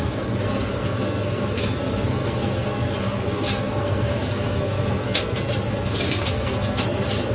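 A steady low mechanical hum, with scattered light crinkles and taps of aluminium foil as chicken wings are set down on a foil-lined baking tray.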